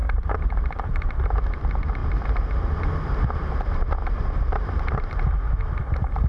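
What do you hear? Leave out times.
Mountain bike rolling fast down a dirt and gravel trail: a steady rumble of wind buffeting the camera microphone, tyre noise on loose gravel, and frequent sharp rattles and knocks from the bike over bumps.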